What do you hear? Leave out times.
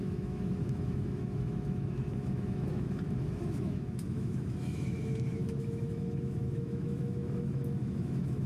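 Cabin noise of an Airbus A330-300 taxiing: a steady low rumble of its Rolls-Royce Trent 700 engines and rolling gear.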